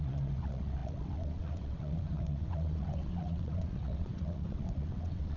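Plastic jump rope spinning and ticking against the pavement in scattered sharp clicks, over a steady low rumble outdoors.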